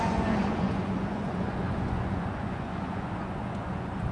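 Radio-controlled speedboat's motor whine falling away just as the boat comes off the throttle, leaving steady wind and water noise as the boat sits on the water.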